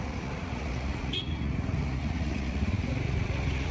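Motorcycle engine running as it passes close by, growing steadily louder, with a brief sharp click about one and a half seconds in.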